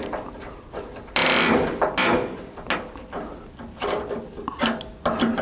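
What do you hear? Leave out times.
Flat-blade screwdriver turning seized, rusty slotted bolts out of a truck's door-hinge pocket, the blade and threads scraping and creaking in short, irregular strokes.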